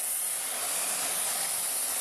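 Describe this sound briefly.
Gas preheating torch burning with a steady loud hiss as it heats the rail ends in the mould for thermite rail welding.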